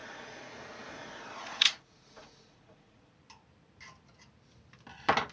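Handheld butane gas torch hissing steadily as it heats a soft-soldered joint, shut off with a sharp click about one and a half seconds in. Then light ticks and taps as the joint is checked with a pointed tool, and another sharp click about five seconds in.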